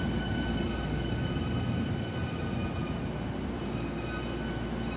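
Hankyu electric train running slowly at an underground platform: a low rumble with several steady high-pitched squealing tones over it, shifting slightly near the end.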